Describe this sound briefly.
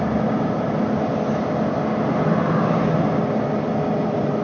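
Iveco Crossway LE bus heard from inside the cabin, its Iveco Cursor 9 six-cylinder diesel running steadily with a held whining tone.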